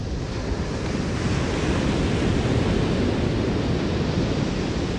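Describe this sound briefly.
Ocean surf breaking and washing up the beach, with wind buffeting the microphone.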